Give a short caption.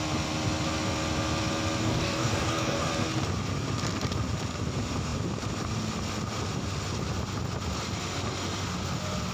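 Modenas NS200 motorcycle's single-cylinder engine under hard acceleration. Its pitch climbs.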